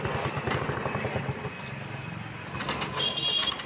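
Bajaj Chetak scooter engine being turned over, a fast, even puffing that fades after about two seconds, followed by a few sharp clicks near the end.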